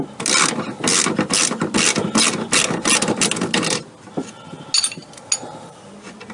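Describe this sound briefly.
Hand socket ratchet clicking as it turns a fitting on the car's air-conditioning pipework.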